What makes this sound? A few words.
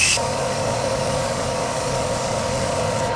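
welder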